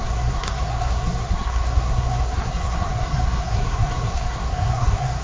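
Steady background hum and hiss with a few constant whining tones, the same noise that runs under the speech around it, with a few faint clicks scattered through.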